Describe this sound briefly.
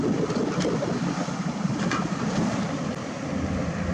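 Diesel engines of heavy equipment, excavators and a dump truck, running steadily, with a rushing noise over them.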